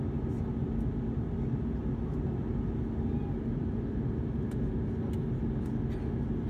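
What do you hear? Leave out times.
Steady cabin noise inside an Airbus A319 in flight: the drone of its IAE V2500 turbofan engines and the rush of air past the fuselage, with a steady low hum.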